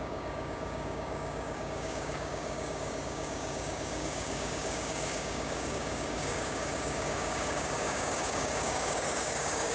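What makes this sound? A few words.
steam train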